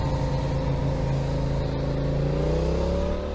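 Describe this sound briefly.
Motorcycle engine running as the bikes ride off.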